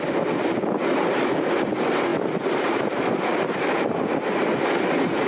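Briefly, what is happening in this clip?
Steady rush of a passenger train running at speed: wind noise on the microphone over the rumble of wheels on rail, with short clicks scattered throughout.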